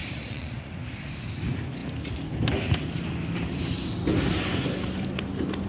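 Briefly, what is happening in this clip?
Garbage truck backing up.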